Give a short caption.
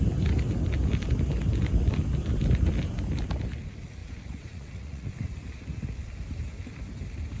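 Wood campfire crackling with many small, quick pops over a low rumble.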